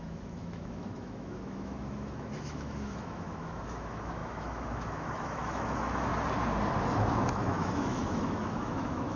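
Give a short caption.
Wind buffeting the camera's microphone.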